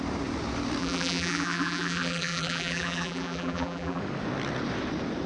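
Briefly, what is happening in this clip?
Motocross dirt bike engine running on a lap of a dirt track, its pitch rising and falling as the throttle opens and closes. Heard from an onboard camera.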